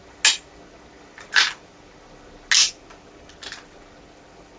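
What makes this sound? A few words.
airsoft rifle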